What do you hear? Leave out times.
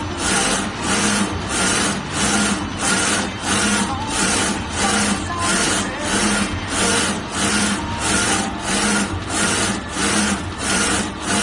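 6090 UV flatbed printer printing, its print-head carriage shuttling back and forth in a steady rhythm.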